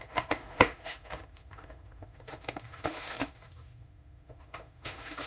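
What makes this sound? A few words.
plastic wrapper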